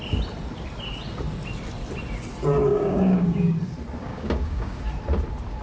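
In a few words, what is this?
dinosaur roar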